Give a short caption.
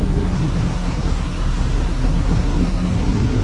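Day & Night heat pump outdoor unit running in cool mode: the condenser fan and compressor running, a steady, deep rush of air up through the top grille.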